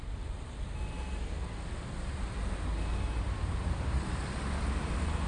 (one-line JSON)
{"title": "City centre pedestrian crossing, Tartu, Estonia", "latitude": "58.38", "longitude": "26.73", "altitude": "41", "timezone": "Europe/Berlin"}